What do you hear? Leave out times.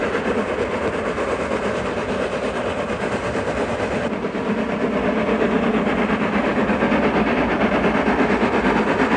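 Steam locomotive working a train, giving a dense, steady noise of exhaust and running gear.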